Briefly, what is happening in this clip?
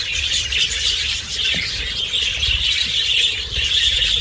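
A large flock of budgerigars chattering together: a continuous dense din of many overlapping high chirps and warbles.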